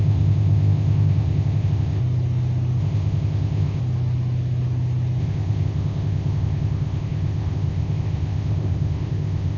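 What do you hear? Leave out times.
Ski boat's inboard engine running steadily at towing speed with a strong, even low hum, over the rush of the churned water in its wake.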